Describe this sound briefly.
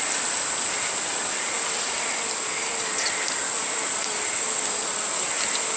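Steady, high-pitched chirring of insects in summer grass. A few faint clicks come from a fish being worked onto a wire hook.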